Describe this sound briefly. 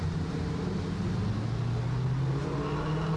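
Street traffic.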